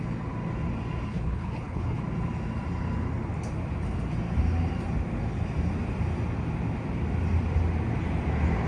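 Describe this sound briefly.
Interior of a Hitachi CQ311 rapid-transit car pulling out of a subway station and running into the tunnel, the rumble of wheels on rail growing steadily louder as the train gathers speed.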